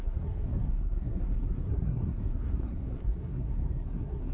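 Steady low rumble of a moving car, heard from inside the cabin: engine and tyre noise while driving.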